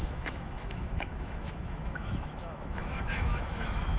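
A cricket bat hitting the ball with one sharp crack about a second in, over a steady low rumble, with faint voices near the end.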